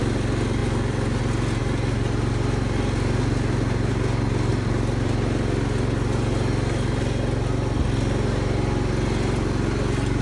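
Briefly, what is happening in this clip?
Cub Cadet garden tractor's engine running steadily while the tractor is driven across grass.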